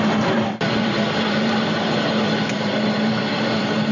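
Steady mechanical hum with a low drone as a model diesel shunter runs along the layout's track, broken briefly just under a second in.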